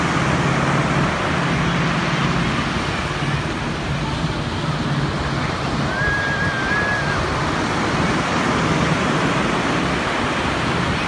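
Steady wash of ocean surf breaking on a sandy beach, with a low steady hum underneath. A short rising chirp sounds just after the start, and a brief high tone about six and a half seconds in.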